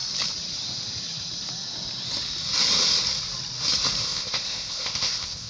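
Steady high-pitched drone of insects, with a few short rustling noises from a long-tailed macaque eating fruit; the loudest comes about two and a half seconds in, and another about a second later.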